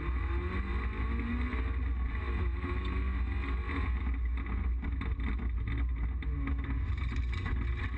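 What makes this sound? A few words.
rally car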